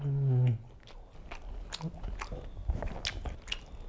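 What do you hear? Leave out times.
Close-miked chewing of a last bite of saucy fried chicken, with many short wet clicks and lip smacks.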